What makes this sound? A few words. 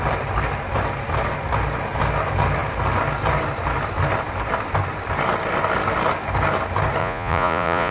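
hand mixer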